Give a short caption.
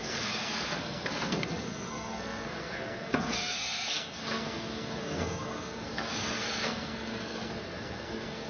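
Matsuura MAM72-25V five-axis machining center running.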